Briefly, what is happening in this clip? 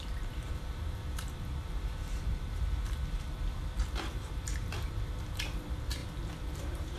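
Close-up eating sounds at a table: scattered clicks of bowls and utensils and mouth sounds over a steady low hum.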